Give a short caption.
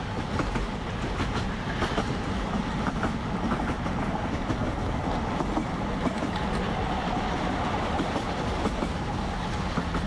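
Steady wind buffeting and road rumble from riding a bicycle along a road.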